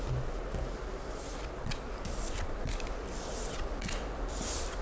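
A deck of tarot cards being shuffled by hand: soft swishes of cards sliding against each other, with a sharp tap about once a second from about two seconds in.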